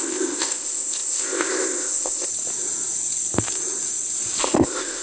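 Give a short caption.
Steady high-pitched drone of rainforest insects, with soft footsteps through leaf litter and undergrowth on a forest trail.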